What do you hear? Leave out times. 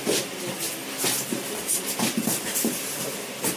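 Small cardboard boxes of fishing hooks being taken out of a carton and handled: irregular sharp taps and knocks of cardboard with light rustling.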